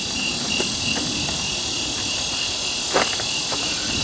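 Chorus of night insects: a steady high shrill with a regular pulsing chirp several times a second. A faint knock about three seconds in.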